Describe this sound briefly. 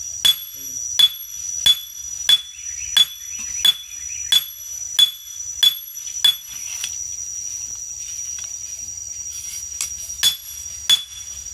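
Hand hammer forging a red-hot steel hoe blade on an anvil.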